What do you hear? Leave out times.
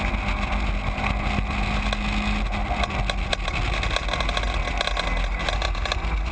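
Caterham 7 race car's engine heard from onboard at racing speed, its pitch climbing steadily as it pulls.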